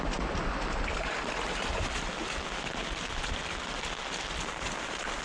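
Steady rain falling, with the patter of many individual drops.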